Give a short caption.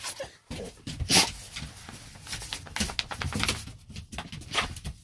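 A dog moving about on a bed close to the phone: fabric rustling and scattered bumps and clicks as the phone is jostled.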